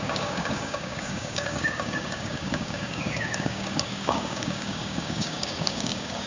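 Open wood fire crackling under a pan, with many scattered sharp pops over a steady low hiss.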